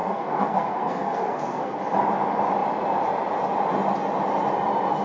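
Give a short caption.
Running noise of a JR Kyushu 305 series electric train, heard inside motor car MoHa 305-1 while it travels between stations: a steady rumble of wheels and running gear at speed.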